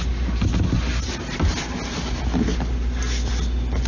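Cardboard box being handled and shifted: light rubbing and scraping with a few sharp knocks, the loudest about one and a half seconds in, over a steady low hum.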